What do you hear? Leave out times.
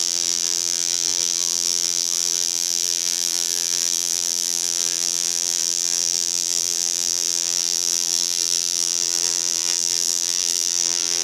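Oxy-fuel cutting torch hissing steadily as it cuts through steel plate, over a steady low hum with a faint regular pulse.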